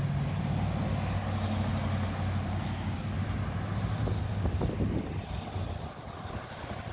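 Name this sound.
passing car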